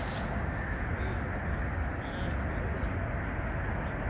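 Steady outdoor rumble of traffic and wind, with one sharp smack about a quarter second in, a volleyball being struck by hand.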